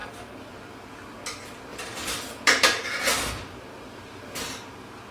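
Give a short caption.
Scattered knocks, clicks and clatters of kitchen handling around a pop-up toaster and a wooden cutting board as toast is taken out and set down.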